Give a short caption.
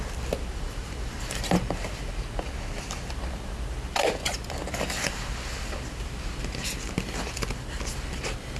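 Scissors snipping now and then while paper and craft materials are handled.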